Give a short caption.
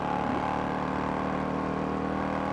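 Harley-Davidson Sportster's air-cooled V-twin engine running steadily while cruising down a highway.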